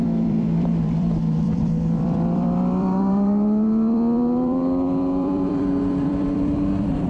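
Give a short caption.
A 600-class supersport motorcycle engine at racing speed, heard onboard.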